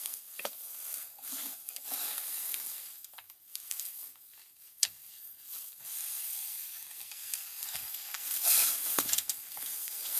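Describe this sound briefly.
Rustling, rubbing and clicking of small objects and plastic packaging being handled on a wooden table.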